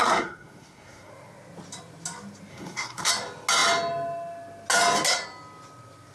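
An enamel cooking pot, its lid, metal tongs and china dishes clanking: one sharp clank at the start, then three ringing clinks between about two and a half and five seconds in, as the lid comes off and the tongs go in for the boiled corn cobs.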